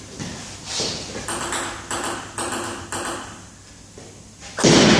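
Table tennis rally: the ball clicking back and forth off the bats and the table, about two hits a second, then stopping. Near the end a sudden loud burst, louder than the rally.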